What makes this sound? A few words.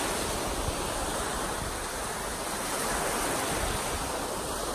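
lake waves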